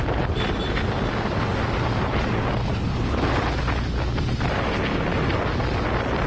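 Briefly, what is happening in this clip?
Wind buffeting the microphone of a motor scooter riding at road speed, with the scooter's engine a steady low hum underneath.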